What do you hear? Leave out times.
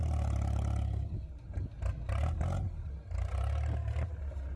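Steady engine sound of a remote-control toy tractor running as it tows.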